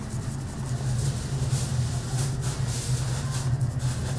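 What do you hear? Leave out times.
Dry seasoning being shaken from a shaker onto meat, a hissing rattle that comes in uneven shakes, over a steady low hum.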